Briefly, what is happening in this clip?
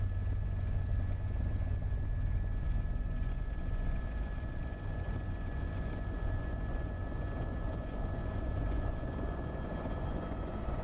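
Helicopter engine and rotor noise heard from inside the cabin: a steady deep drone under a steady high whine.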